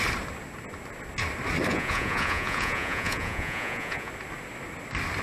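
Wire-mesh crab trap clicking and rattling against the zip-tied camera housing as it swings on its line, in irregular sharp taps over a steady hiss.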